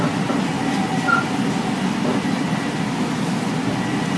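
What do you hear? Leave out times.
Steady low rumble of a Long Island Rail Road commuter train running, heard from inside the passenger car.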